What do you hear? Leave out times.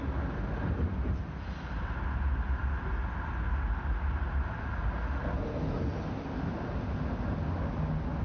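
Field-recording soundscape: a continuous deep rumble with a steady higher hum that comes and goes in stretches, and a few faint ticks.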